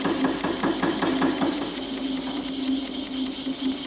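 Eckold Kraftformer cold-forming machine hammering an aluminium angle section with its beak-shaped tool, stretching it into a curve: rapid, even strokes over a steady motor hum.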